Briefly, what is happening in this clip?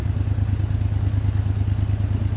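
A shallow-running boat's motor running steadily at cruising speed, a constant low drone with no change in pitch.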